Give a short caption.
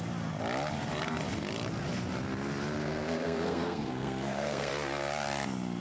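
Small trail motorcycle engines racing on a dirt track. More than one engine is heard at once, each revving up and down so that their pitches rise, fall and cross over one another.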